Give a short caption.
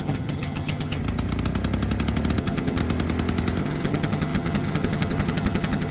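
Victa 160cc two-stroke lawnmower engine pull-started.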